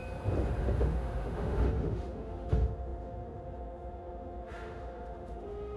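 Yokohama Municipal Subway 3000A car at a station stop: the doors slide shut, ending in a thud about two seconds in, over a steady electrical hum. Near the end the Mitsubishi GTO-VVVF inverter begins its rising whine as the train starts to move off.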